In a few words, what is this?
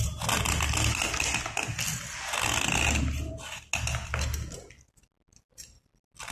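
knife scraping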